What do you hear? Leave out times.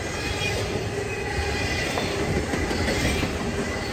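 Freight train cars rolling past with a continuous low rumble, and wheels squealing on the rail in steady high tones.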